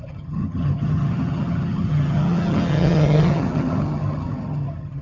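Toyota Land Cruiser HDJ80's 1HD-T turbo-diesel straight-six revved hard under load climbing a muddy rock step: about half a second in it picks up and rises in pitch for some three seconds, then eases off and fades.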